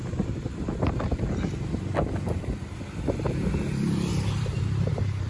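Engine and road noise of a moving vehicle, with wind buffeting the microphone and a few sharp clicks or rattles. The engine note grows stronger about three and a half seconds in.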